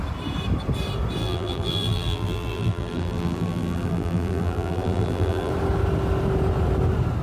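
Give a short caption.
TVS Jupiter scooter ridden at about 30–40 km/h: a steady engine hum under heavy low wind and road rush on the microphone.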